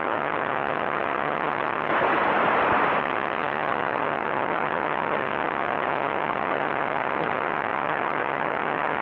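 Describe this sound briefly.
Mountain stream rushing over rocks in shallow riffles, a steady, even rush of water.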